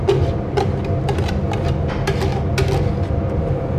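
A metal utensil knocking and scraping against a metal pot while thick polenta is scooped out into a stainless steel tray: short knocks about twice a second, over a steady low hum.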